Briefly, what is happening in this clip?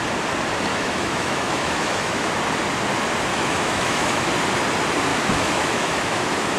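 Surf washing and breaking over coastal rocks, a steady rushing.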